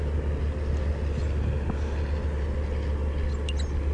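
Steady low rumble with a few faint clicks.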